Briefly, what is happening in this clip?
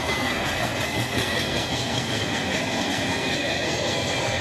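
Empty coal gondola cars rolling past close by: a loud, steady rumble of steel wheels on rail with clickety-clack and rattling, and thin squealing tones from the wheels.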